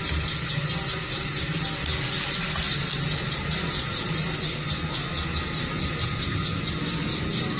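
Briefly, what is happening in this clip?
Insects chirring steadily in a fast, regular pulsing trill.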